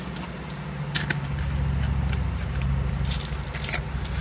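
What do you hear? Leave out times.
Tissue paper crinkling and rustling as a parcel is wrapped and taped, in many small crackles.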